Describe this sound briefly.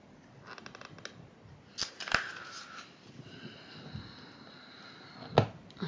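An eyeshadow palette's cardboard box being handled and opened.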